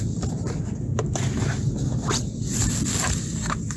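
Small clicks and rustles from hands handling a drone remote controller and its cardboard box, over a steady low rumble.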